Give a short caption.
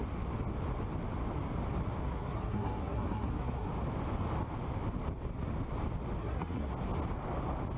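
Steady wind and road rush from a vehicle travelling at about 70 km/h, with wind buffeting the microphone and a heavy low-end rumble.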